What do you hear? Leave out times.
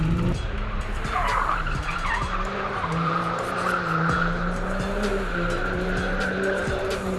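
Turbocharged Ford AU Falcon drift car sliding at high revs, its engine note rising and falling with throttle while the rear tyres squeal and skid.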